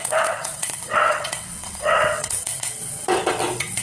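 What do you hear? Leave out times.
A dog barking in two runs of short barks.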